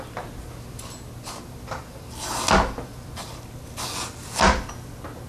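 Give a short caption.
Knife cutting fruit.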